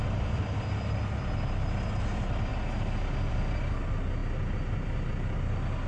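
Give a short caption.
Semi-truck's diesel engine running steadily with a low drone.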